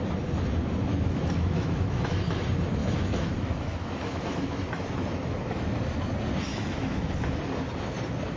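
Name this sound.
freight train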